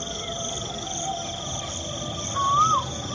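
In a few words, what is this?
koel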